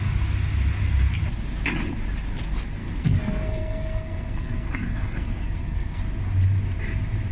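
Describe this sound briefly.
A hearse's engine idling close by.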